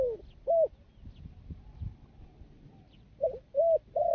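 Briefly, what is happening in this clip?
Spotted dove cooing.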